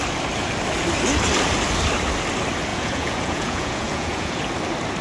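Surf washing up a shallow sand beach: a steady, even rush of water.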